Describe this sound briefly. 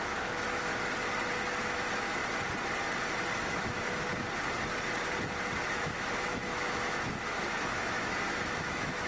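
Cummins 8.3-litre compressed-natural-gas engine of a Freightliner FL80 truck idling steadily.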